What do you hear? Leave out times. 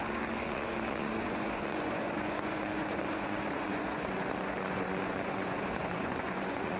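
O.S. 40 model-airplane engine and propeller running in flight, heard from the plane itself, its pitch shifting with the throttle.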